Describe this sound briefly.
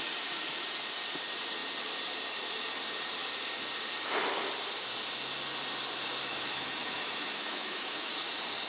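Hypertherm HPR260 plasma torch on a CNC gantry cutting metal plate: a loud, steady hiss of the plasma arc with a high whine running through it.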